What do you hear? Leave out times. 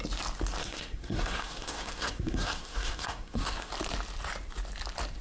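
Hands squishing and kneading slime mixed with foam and beads, making a dense run of small crackling clicks and pops.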